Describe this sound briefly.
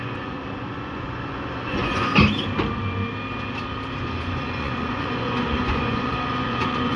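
Hitachi EX200 excavator's diesel engine running with a steady hydraulic whine while it handles a granite block onto a truck, with several short, sharp knocks and bursts of noise scattered through.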